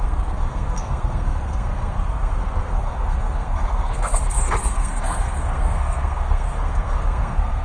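Wind rumbling steadily on the microphone, with a brief run of high, quick chirps a little past halfway.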